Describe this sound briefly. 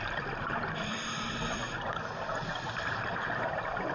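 Scuba diver breathing through a regulator underwater.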